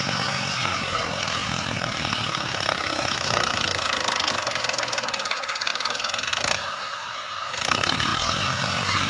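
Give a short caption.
Massey Ferguson 240 tractor's three-cylinder diesel engine working hard under load.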